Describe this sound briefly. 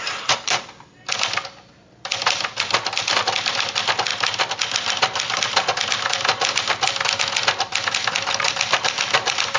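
Remington 666 portable manual typewriter (a rebranded late-1960s Brother) being typed on at speed: a fast, uneven clatter of type bars striking the platen.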